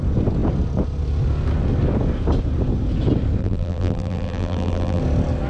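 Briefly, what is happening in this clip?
Large diesel tractor engine running steadily, with wind rumbling on the microphone.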